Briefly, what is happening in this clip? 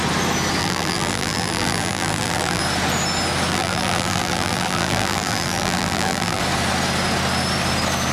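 Asphalt milling machine (cold planer) working alongside a dump truck: a steady, loud diesel drone with a rough grinding noise over it as the old road surface is milled off and conveyed into the truck.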